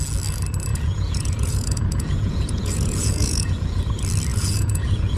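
Spinning reel being cranked to bring in a hooked fish on a bent rod, a mechanical whirring in repeated spells about half a second long, over a steady low rumble.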